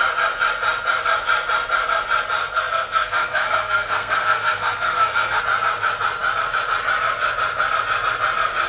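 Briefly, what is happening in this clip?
Model N&W Y6b Mallet steam locomotive and its ore hoppers running, a rapid, even rhythmic pulsing like steam exhaust chuffing over the rolling of the train.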